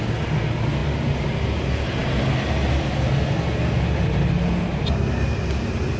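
A steady low background rumble, with one faint short click about four and a half seconds in.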